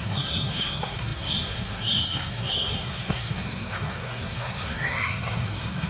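Outdoor ambience: a steady high buzz over a low rumble. About four short, flat, high chirps come in the first three seconds, and a single rising squeak comes about five seconds in.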